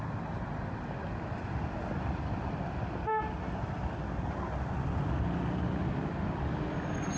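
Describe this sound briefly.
Street traffic on a wet road.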